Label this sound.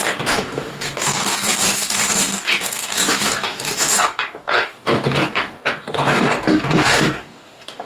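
seashells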